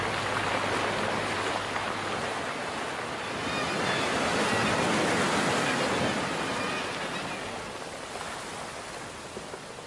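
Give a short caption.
Ocean surf washing onto the beach.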